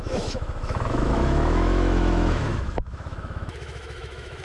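Honda ADV150 scooter's single-cylinder engine revved up and back down. A sharp knock comes about three seconds in, after which the engine runs on more quietly at a low, steady idle.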